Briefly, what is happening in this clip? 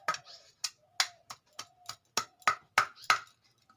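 A pestle pounding roasted crab with garlic and chilli in a steel bowl, a stage in making crab chutney.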